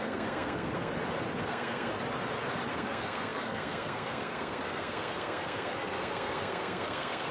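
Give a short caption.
Steady rushing noise of a fast-flowing, flooded river and wind on the microphone, broken by several brief dropouts.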